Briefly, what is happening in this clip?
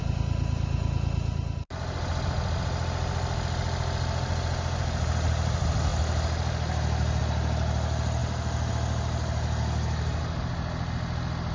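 Ditch Witch RT40 ride-on trencher's diesel engine running steadily with a deep, even drone.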